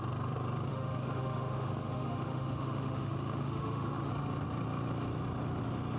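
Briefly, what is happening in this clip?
A motorcycle engine running steadily on the move, with wind and road noise.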